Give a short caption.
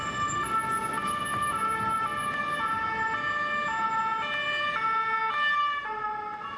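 French two-tone police sirens from several police vans in convoy, each alternating between two notes, the sets overlapping out of step, over street traffic. The sound changes abruptly a few times as the shots change.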